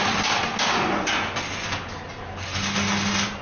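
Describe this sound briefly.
Electric arc welding on a steel bar grill frame.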